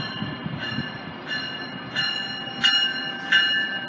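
Approaching GO Transit commuter train's warning bell ringing steadily, about three strikes every two seconds, getting louder from about two seconds in as the train nears.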